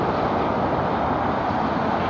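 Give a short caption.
TU7A narrow-gauge diesel locomotive running steadily under power as it hauls a short passenger train away, engine and train noise even throughout.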